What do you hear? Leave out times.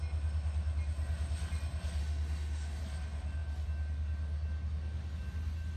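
Union Pacific freight train passing a grade crossing.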